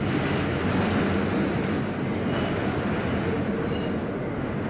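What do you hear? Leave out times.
Siemens R160B subway car running through a tunnel, heard from inside the car.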